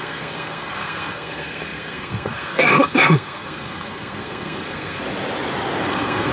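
A person coughs three times in quick succession about two and a half seconds in. After that, a road vehicle approaches and grows steadily louder toward the end.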